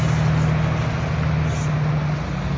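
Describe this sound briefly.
Steady low drone of a passing ferry's engine, the Heisei Iroha Maru, a replica sailing-ship ferry under way.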